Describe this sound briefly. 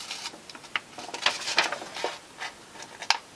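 Sheet of paper rustling and crinkling as it is handled and a needle and thread are pushed and pulled through it for a whipstitch, in irregular short bursts.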